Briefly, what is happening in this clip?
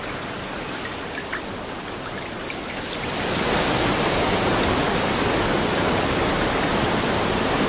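Fast-flowing floodwater rushing and churning, a steady noisy rush of water.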